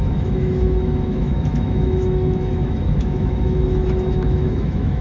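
Cabin noise of an Airbus A321neo taxiing, heard from a seat over the wing: a steady low rumble from its Pratt & Whitney geared turbofan engines at idle and the wheels on the taxiway, with a hum that keeps fading in and out.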